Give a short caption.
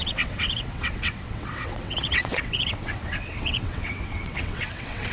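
Ducks calling in quick runs of short, high-pitched notes, repeated over and over.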